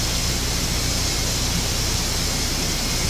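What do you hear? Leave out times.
Four TP400-D6 turboprop engines of an Airbus A400M running on the ground with their propellers turning.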